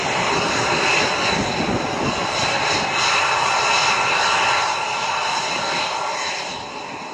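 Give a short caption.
F-22 Raptors' twin turbofan engines running at low taxi power.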